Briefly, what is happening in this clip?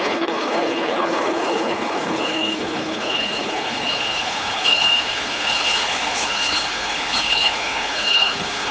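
Cat forklift's engine running while the truck reverses.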